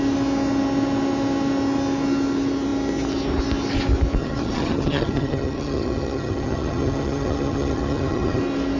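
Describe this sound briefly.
Toolmex TUR630/MN-78 CNC lathe running with a steady electric hum on one constant pitch.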